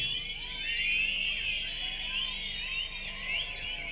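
An audience whistling together: many overlapping high whistles sliding up and down in pitch at once.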